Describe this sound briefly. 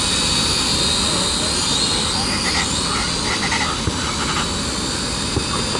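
Quadcopter drone in flight, its motors and propellers giving a steady high-pitched whine that wavers slightly as the rotor speeds change.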